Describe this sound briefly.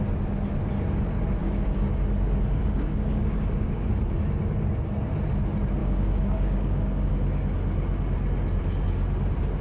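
Scania DC9 diesel engine of a Scania N230UD double-decker bus, heard from the upper deck while the bus is driving. Its low note changes a few times.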